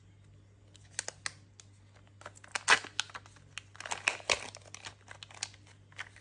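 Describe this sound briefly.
Foil seal peeled off the plastic toy capsule of a Kinder Joy egg and the paper-wrapped toy pulled out.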